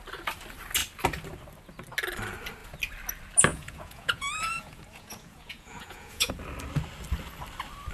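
A hungry baby macaque squealing: one short rising high-pitched cry at the start and a quick run of several more about four and a half seconds in. Faint taps and knocks on wooden planks in between.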